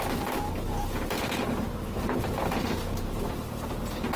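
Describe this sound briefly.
Subaru Libero microvan jolting over a rutted dirt track, heard from inside the cab: irregular knocks, clunks and rattles from the body and fittings over a low, steady engine hum.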